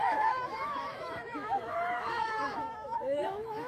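Several people talking and calling out over one another: loud, excited group chatter.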